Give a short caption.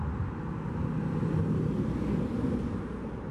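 Road traffic: diesel semi-trucks and cars passing close by, the rush of tyres and engines swelling and fading as each vehicle goes past, with diesel engines running underneath.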